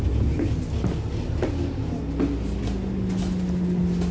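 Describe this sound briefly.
Inside a Scania N230UD double-decker bus on the move: a steady engine and drivetrain hum with a whine that shifts in pitch as the bus changes speed.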